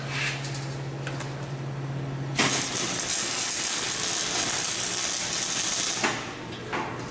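A few metal clicks, then an electric welding arc crackling steadily for about three and a half seconds as steel rebar is welded to a stainless threaded rod, cutting off suddenly. A couple more clicks follow near the end.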